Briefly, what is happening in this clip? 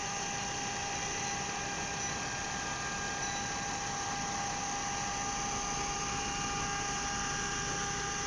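Lada Niva off-roader driving on a sandy track, its engine and drivetrain held at steady revs with a high whine for a long stretch.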